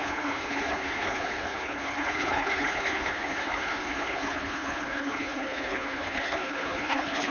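A field of IndyCar racers running at full speed around the oval, their Honda 3.5-litre V8s making a dense, steady whine of many overlapping pitches that slide as the cars go by.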